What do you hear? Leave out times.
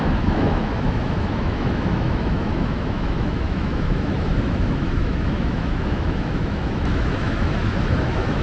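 Heavy Atlantic surf breaking and washing onto a sandy beach, a steady, even rumble of waves with wind noise on the microphone.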